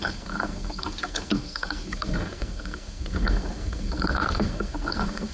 contact microphone on a fallen branch just near small village cemetery